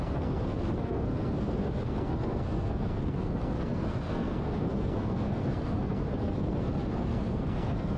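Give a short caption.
Steady wind and road noise from a car driving at highway speed: a constant low rumble with no breaks or changes.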